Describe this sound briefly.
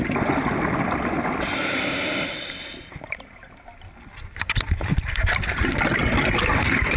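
A scuba diver breathing through a regulator underwater.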